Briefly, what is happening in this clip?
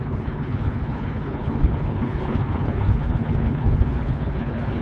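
Low, steady rumble of a motor tanker's engines while it manoeuvres in the harbour, with an uneven low buffeting through it.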